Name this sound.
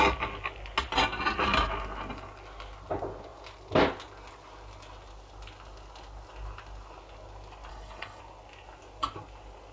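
spatula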